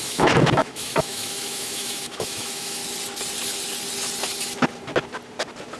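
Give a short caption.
Steel stove parts being handled.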